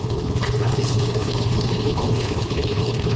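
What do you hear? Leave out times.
Butter sizzling in an aluminium pressure cooker as chopped garlic and onion fry, with a few short knocks as tomato pieces are dropped into the pan.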